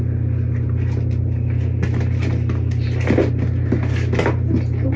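Rustling and light tapping of small packets and wrappers being handled and packed into a bag, with a couple of louder taps in the middle. A steady low hum from a spinning ceiling fan runs underneath.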